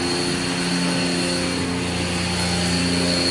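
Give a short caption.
Self-serve car wash pressure-washer system running steadily: the bay's high-pressure pump hums under the hiss of the spray gun.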